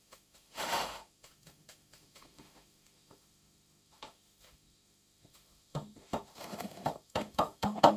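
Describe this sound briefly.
Scattered knocks, taps and scraping of hard objects being handled, in irregular clusters with short quiet gaps between them.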